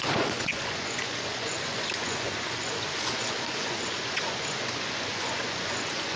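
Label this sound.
eating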